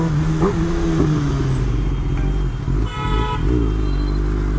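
Kawasaki ZX-10R's inline-four engine with an aftermarket exhaust running steadily at low revs in slow traffic. A vehicle horn toots briefly about three seconds in.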